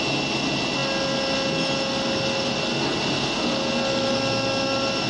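CNC milling machine spindle and end mill cutting a metal block under flood coolant: a steady whir with a constant high whine.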